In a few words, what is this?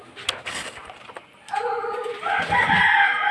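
rooster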